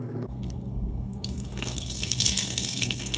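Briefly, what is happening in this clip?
Wet, sudsy sponge loaded with dish soap being squeezed and squished over a sink, with water dripping and splashing.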